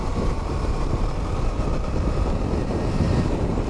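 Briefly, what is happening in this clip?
KTM 250 Adventure's single-cylinder engine pulling away and accelerating.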